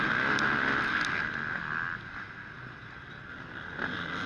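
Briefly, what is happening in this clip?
Enduro motorcycle engines revving and accelerating away together at a race start, the nearest bike loudest.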